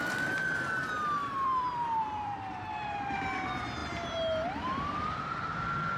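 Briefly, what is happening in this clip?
Several police car sirens wailing together, their pitch sweeping up and down and overlapping.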